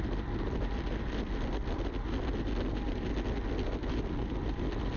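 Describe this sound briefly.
Steady rushing noise of wind and road while on the move, heaviest in the low end, with a faint steady whine.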